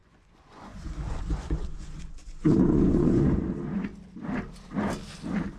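A Rhodesian Ridgeback dog close to the microphone, with a loud low rumbling noise for about a second and a half near the middle, followed by a few short scuffs.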